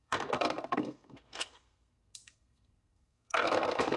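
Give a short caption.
Handfuls of small dice clattering down through a dice tower and spilling out into its tray, in several bursts of rattling with short silent gaps between.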